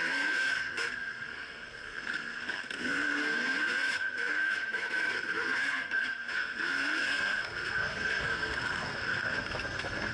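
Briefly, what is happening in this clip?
Two-stroke enduro dirt bike engine heard from an onboard camera, revving up and down continuously as the throttle opens and closes along a trail, with wind and riding noise over it.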